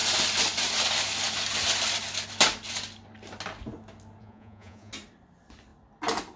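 Aluminium foil being crumpled into a ball by hand, crackling loudly for about three seconds, then a sharp knock and a few lighter clicks as things are set down on the counter.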